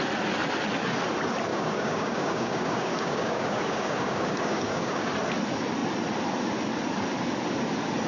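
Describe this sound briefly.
Rushing stream water flowing over rocks, a steady noise of white water.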